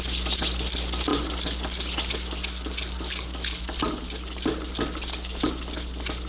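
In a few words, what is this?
sandpaper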